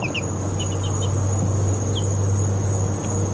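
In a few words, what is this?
chick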